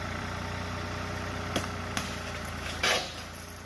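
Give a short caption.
An engine idling steadily, with a few sharp knocks over it.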